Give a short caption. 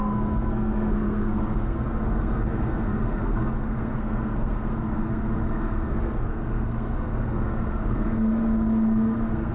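JCB Fastrac 4220 tractor's six-cylinder diesel engine running steadily while the tractor pushes a front snow plough.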